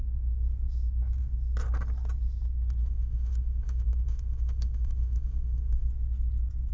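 Light clicks and rattles of small metal parts as a laptop motherboard is unscrewed and lifted out of its chassis, over a steady low hum.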